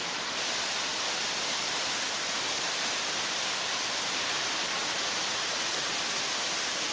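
Kivach waterfall on the Suna River rushing, a steady, unbroken sound of falling water.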